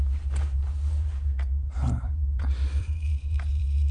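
Soft rustling, scraping and small clicks of something being handled close to the microphone, over a steady low hum.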